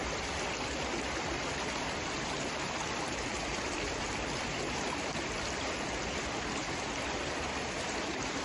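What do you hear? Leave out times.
A stream running steadily, with an even rush of flowing water.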